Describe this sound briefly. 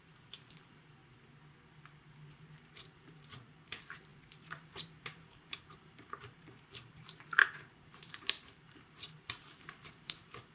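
Red glitter clear slime, with crushed makeup mixed in, being pressed, folded and kneaded by hand.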